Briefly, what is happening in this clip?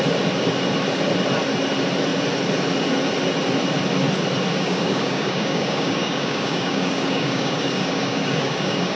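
Scarborough RT train (UTDC ICTS Mark I car driven by linear induction motors) running along the track, heard from inside the car: a steady rushing rumble of wheels and motor.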